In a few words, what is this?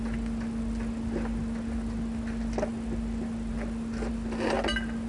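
wheel repair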